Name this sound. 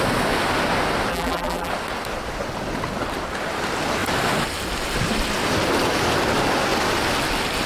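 sea waves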